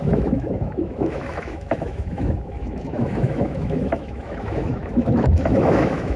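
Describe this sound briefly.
Wind buffeting the microphone and choppy water slapping against the hull of a small drifting boat, rising and falling unevenly, with three brief dropouts where the footage is cut.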